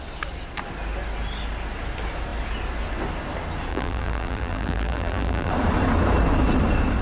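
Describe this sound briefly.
Insects trilling.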